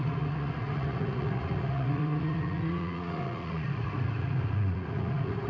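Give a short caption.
Snowmobile engine running under way, heard from the handlebars.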